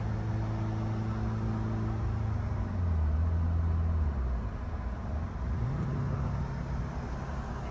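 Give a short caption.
Inside the cab of a Duramax diesel pickup cruising on the freeway.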